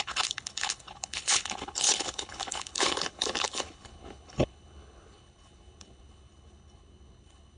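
Wrapper of an Upper Deck hockey card retail pack torn open by hand: a run of crinkly tearing and rustling over about the first four seconds, then only a few faint ticks as the cards are handled.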